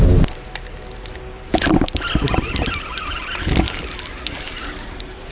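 Scattered faint clicks from a spinning rod and reel being handled, with two dull knocks about two and four seconds in. A low rumbling noise cuts off half a second in.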